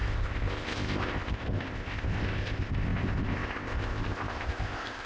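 Downhill mountain bike descending a rough dirt trail: wind buffeting the microphone and a steady rumble of tyres on loose stony ground, with frequent knocks and rattles from the bike over the bumps. It dies down toward the end as the bike slows.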